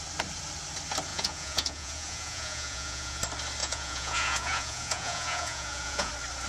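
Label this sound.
jeep engine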